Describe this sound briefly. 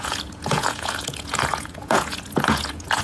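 Spoon stirring pasta through a mayonnaise dressing in a plastic tub: wet squishing with irregular clicks and knocks of the spoon against the plastic.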